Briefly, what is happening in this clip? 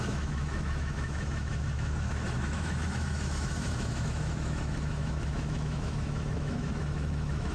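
Engine of a homemade boat running steadily, heard from inside its aluminium cockpit, its pitch stepping up and down a couple of times.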